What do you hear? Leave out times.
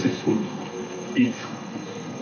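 Crickets chirring steadily at a high pitch.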